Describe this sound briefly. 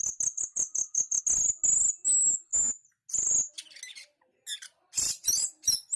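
Male Asian glossy starling calling.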